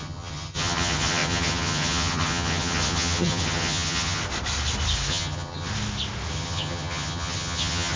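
A paper towel rubbed back and forth over a bare wooden tabletop, wiping in gray wood stain: a faint, steady scratchy hiss that starts abruptly about half a second in.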